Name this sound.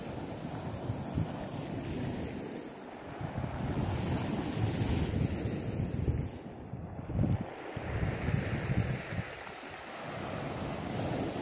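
ocean waves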